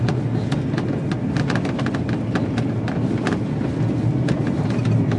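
1989 Ford F-350 brush truck heard from inside the cab, driving slowly over a snowy trail: a steady low rumble from the engine and drivetrain, with many irregular sharp clicks and crackles over it.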